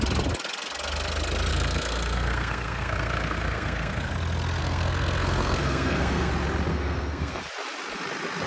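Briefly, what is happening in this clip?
Restored Ford 3600 tractor's three-cylinder engine running steadily as the tractor drives along the road.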